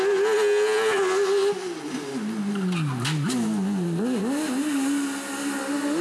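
Competition car engine at a hill climb, held at high revs, then lifting off about one and a half seconds in so the revs fall steeply, with a few quick throttle blips, before settling at a steady, lower pitch.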